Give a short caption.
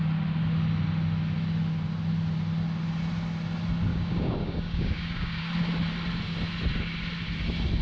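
John Deere 8245R tractor engine running steadily under load while pulling a Case IH chisel plow, a constant drone with one strong low hum.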